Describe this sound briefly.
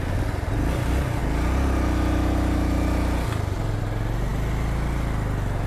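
Motorcycle engine running as the bike rides into a shallow, rocky stream crossing, its pitch rising and falling with the throttle.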